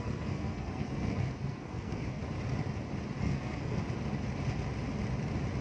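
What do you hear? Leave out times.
Steady road noise heard inside a car's cabin at expressway speed: a low rumble of tyres and engine with wind noise over it.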